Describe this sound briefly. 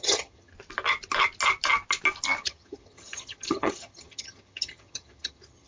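Close-up eating sounds of a person eating instant ramen from a pot: bouts of chewing, with chopsticks and a spoon clicking against the pot, coming and going several times with short quieter gaps between.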